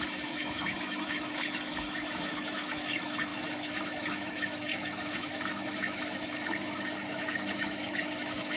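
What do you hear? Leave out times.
Aquarium filter running: water trickling and bubbling with small scattered pops over a steady motor hum.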